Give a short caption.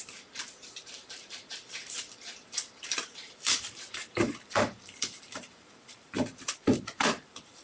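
Trading cards being slid into card sleeves and handled on a tabletop.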